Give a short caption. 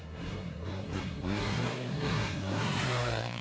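Quad (ATV) engine revving, its pitch climbing and falling again and again.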